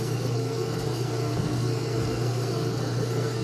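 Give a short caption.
Hobart commercial stand mixer switched on and running smoothly, its motor and gear drive giving a steady, even hum as the wire whip turns in the empty steel bowl.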